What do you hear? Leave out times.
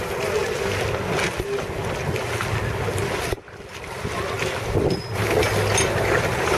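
Wind buffeting an outdoor microphone over choppy water lapping around small sailing boats.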